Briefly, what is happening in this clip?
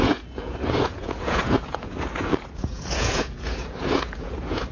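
Close-miked biting and chewing of crumbly, fluffy frozen ice: dense, irregular crunching and crackling throughout.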